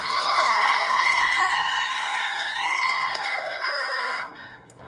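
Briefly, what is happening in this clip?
A group of young women shouting and cheering together in high, squealing voices.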